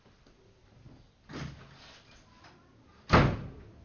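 Two heavy thuds about two seconds apart, the second much louder, each dying away briefly.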